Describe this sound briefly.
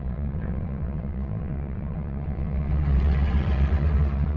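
Union Pacific diesel locomotives running light, without cars.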